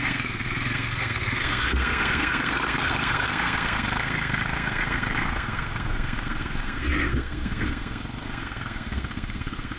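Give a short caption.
KTM enduro motorcycle engine running at low revs on a rough, rocky track.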